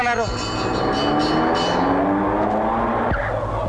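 Car engine revving up, its pitch rising steadily, over a rushing noise. It cuts off sharply a little after three seconds in.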